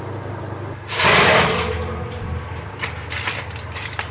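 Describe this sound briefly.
Kitchen handling sounds over a steady low appliance hum.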